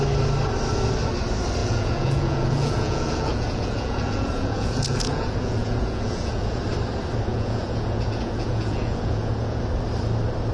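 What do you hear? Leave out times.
Keihin-Tohoku Line E233-1000 series electric train heard from inside, braking into a station. A low rumble of wheels on rail is joined by a motor whine that falls in pitch as the train slows, and the whole sound grows quieter.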